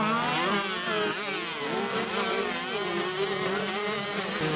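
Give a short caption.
Several motocross dirt-bike engines revving, overlapping, their pitch rising and falling again and again as the bikes accelerate and back off around the track.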